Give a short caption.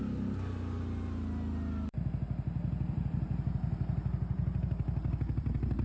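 CFMoto CForce 1000 ATV's V-twin engine through an aftermarket Akrapovic exhaust, revving up and down under throttle while riding.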